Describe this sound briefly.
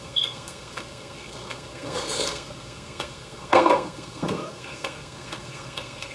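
Kitchen handling noises while raw chicken legs are seasoned on a plate: scattered light clicks and brief rustles.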